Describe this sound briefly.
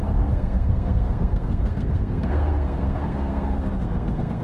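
Suzuki AX100's small single-cylinder two-stroke engine pulling the motorcycle along city streets, its pitch climbing under throttle and dropping back at each gear change.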